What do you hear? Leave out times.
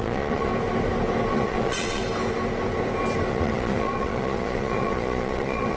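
An EMD SW900 switcher's eight-cylinder 567 diesel engine runs steadily while the locomotive moves on the shop tracks. Sharp clicks and knocks from the wheels and rails come now and then.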